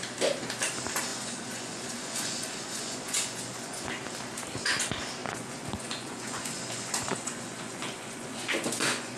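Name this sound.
clicks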